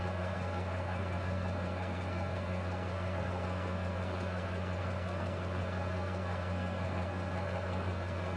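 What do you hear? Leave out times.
Diesel engine of a Class A truck tractor idling with a steady, unchanging low hum.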